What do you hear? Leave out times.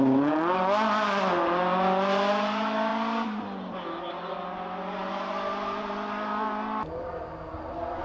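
Rally car engines at high revs, climbing in pitch through the gears and dropping sharply on lifts and shifts as the cars drive a stage, in several clips joined by abrupt cuts.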